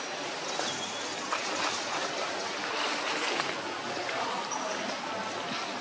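Steady outdoor background hiss, with a few short high chirps.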